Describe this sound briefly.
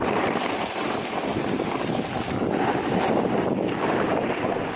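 Skis running and scraping over groomed snow during a downhill run, with wind rushing over the microphone.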